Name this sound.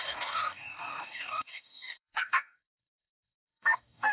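turkey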